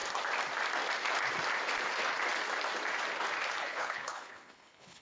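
Audience applause, a dense patter of many hands clapping that dies away about four seconds in.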